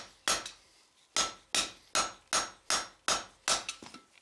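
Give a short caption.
Hand hammer striking the hot end of a steel bar on an anvil, forging it into a ball-shaped finial.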